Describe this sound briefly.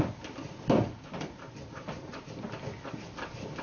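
Irregular clicks and scrapes of a hand screwdriver tightening the mounting screws of an electrical outlet into its wall box.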